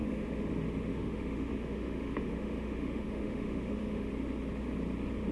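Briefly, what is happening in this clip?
Steady hiss and low hum of an old 1950s recording's noise floor.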